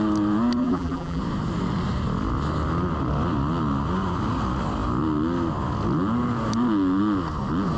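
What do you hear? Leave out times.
Motocross bike engine revving up and down over and over, loud and continuous.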